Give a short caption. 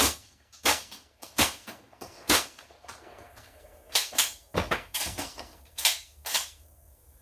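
Strings of gunshots fired from inside a school bus, about twenty in all, in quick runs with short pauses.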